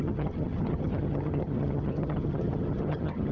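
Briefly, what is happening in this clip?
Wind buffeting the microphone of a speedboat under way, with the rush of water along the hull and the drone of its Mercruiser 4.3 V6 sterndrive engine beneath; a dense, unbroken rumble full of quick flutters.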